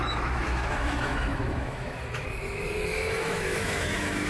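Steady low rumble of motor vehicle engine noise, with a faint steady hum joining in about halfway through.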